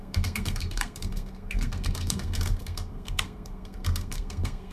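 Typing on a computer keyboard: a fast run of key clicks, thinning out briefly a little past the halfway point before picking up again.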